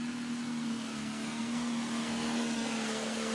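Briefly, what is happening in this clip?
Pro Stock pulling tractor's turbocharged diesel engine running loud at high revs under load.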